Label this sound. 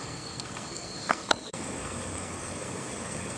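ambience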